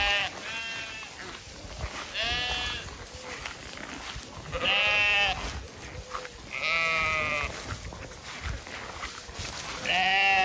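Zwartbles sheep bleating, about six separate calls spaced a second or more apart, the loudest about five seconds in and another strong one near the end.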